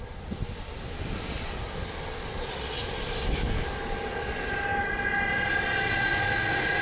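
Trenitalia E405 electric locomotive passing very slowly at the head of a container freight train, over a low rumble. A steady, multi-tone electric whine from its traction equipment comes in about four and a half seconds in, as the locomotive draws alongside. Around the middle a passenger train on the other track passes in a louder rush.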